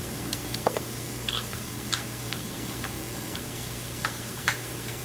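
A few faint, scattered clicks and ticks of a small hex driver and metal parts being handled while screws are started into a fluid video head's top plate, over a steady low hum.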